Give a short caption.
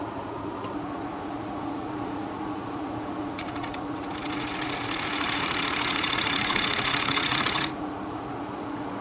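Wood lathe spinning a large oak platter blank with a steady hum.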